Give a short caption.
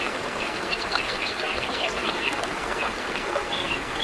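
Woodland stream running steadily over rocks.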